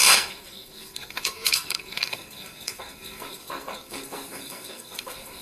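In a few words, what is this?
air rifle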